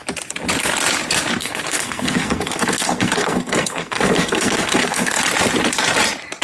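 Clear plastic zipper bag crinkling as markers are dropped in and handled, the markers clacking against each other in a quick, irregular run of clicks.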